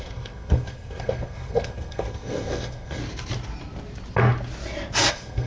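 A deck of tarot cards handled and shuffled by hand: soft card clicks and rustles, with one sharp knock about four seconds in, the loudest sound. A short sliding rustle follows just after it.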